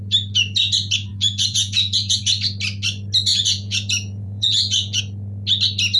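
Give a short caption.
Fledgling sooty-headed bulbuls giving begging calls.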